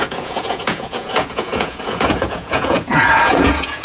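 A wooden workpiece clamp being undone by hand, with small clicks and knocks, then the routed pine board scraping across the wooden table as it is pulled free near the end.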